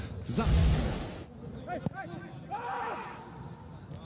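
A low thump with a rushing noise that cuts off suddenly about one and a half seconds in, as the replay cuts back to live play. Then the quiet pitch-side sound of a football match in an empty stadium: faint players' shouts and a single sharp ball strike.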